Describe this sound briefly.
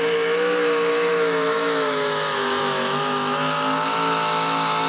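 V8 engine of a hot rod pulling tractor running at full throttle while dragging a weight sled.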